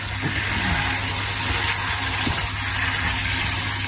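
Paneer cubes in a creamy yogurt sauce sizzling in a nonstick frying pan as a silicone spatula stirs them, a steady hiss over a low hum.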